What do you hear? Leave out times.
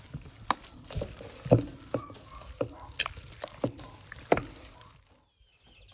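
Metal spoons clinking and scraping against a glass bowl and a stainless steel bowl as mustard and sour cream are spooned out.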